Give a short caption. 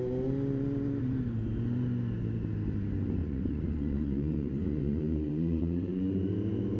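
A naked motorcycle's engine running under the rider, its pitch climbing and dropping several times as the throttle is opened and closed through the bends.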